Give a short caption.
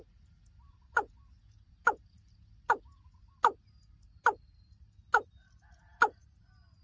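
Watercock calling.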